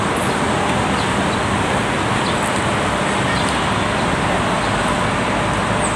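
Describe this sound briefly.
Steady outdoor city background noise: an even hiss of distant road traffic, with no single event standing out.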